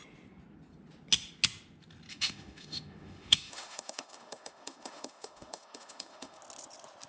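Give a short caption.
Thin steel plates clinking lightly as they are stacked one on another, a run of short sharp clicks that grows denser and louder.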